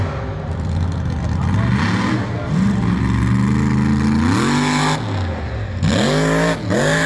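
Lifted mud truck's engine revved hard again and again, its pitch climbing and dropping several times, with the highest revs in the last two seconds as the truck lifts its front wheels.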